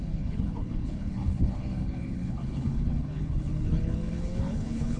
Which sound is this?
Soundscapes > Other
Supermoto Polish Championship - May 2025 - vol.12 - Racing Circuit "Slomczyn"
Recorded on TASCAM - DR-05X; Field recording on the Slomczyn racetrack near Warsaw, PL; Supermoto Championship.
smolczyn, warszawa, race, supermoto, racetrack, motorcycle, moto, motocross, engine, motor